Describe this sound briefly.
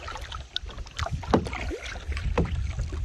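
Kayak paddling: paddle strokes splash and drip water, with irregular knocks and thumps as the kayak and camera are jostled, over a low wind rumble on the microphone.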